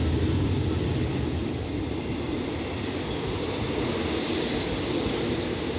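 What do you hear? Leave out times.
Express passenger train rolling into the station and braking.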